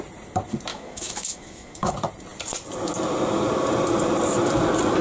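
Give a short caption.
A few sharp clicks and knocks of tools being handled.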